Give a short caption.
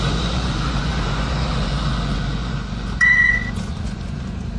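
Street traffic.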